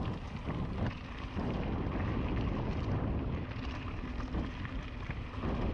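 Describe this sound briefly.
Mountain bike descending a dirt singletrack fast: tyres rumbling on the dirt and the bike rattling and knocking over bumps, under heavy wind noise on the microphone.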